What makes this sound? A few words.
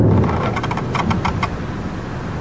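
thunder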